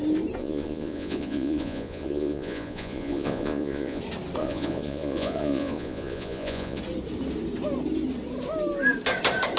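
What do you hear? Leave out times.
Domestic pigeons cooing, a steady run of low, repeated coos.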